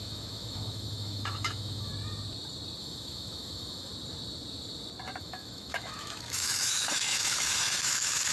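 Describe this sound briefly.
Ground meat sizzling loudly as it hits a hot pan on a camping gas stove.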